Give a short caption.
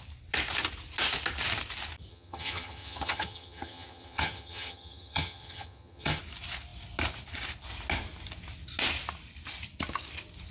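Crisp water hyacinth stalks being snapped apart by hand.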